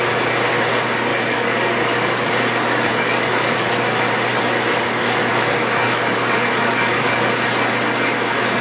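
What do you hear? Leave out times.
Metal lathe running steadily under power, its headstock and leadscrew gearing turning: a constant mechanical hum with gear noise.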